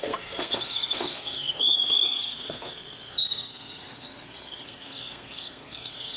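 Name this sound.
footsteps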